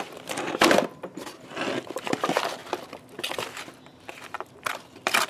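A wooden spoon scraping a wet sauerkraut, onion and fruit mixture out of a foil pan into a cast iron Dutch oven. Irregular scrapes and foil crinkles, with a few sharper knocks.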